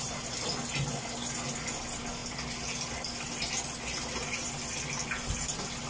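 Tap water running steadily into a washing machine tub as it fills, with a faint steady hum underneath.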